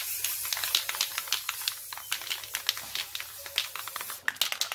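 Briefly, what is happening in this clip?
Aerosol spray paint can spraying black paint with a crackly hiss.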